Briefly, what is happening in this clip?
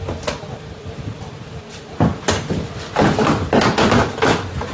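Plastic rear bumper cover of a Nissan Sentra being pried and pulled off the car: its retaining clips snap and the cover knocks and rattles. There are scattered clicks.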